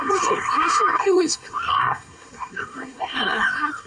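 People's voices close to the microphone, high-pitched and without clear words, with one falling call about two seconds in.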